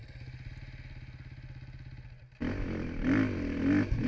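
Dirt bike engine idling low and steady. About two and a half seconds in the throttle opens and the engine jumps to a louder note, revving up and down.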